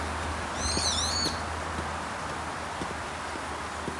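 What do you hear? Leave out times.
Walking footsteps on an asphalt road over a steady outdoor rush.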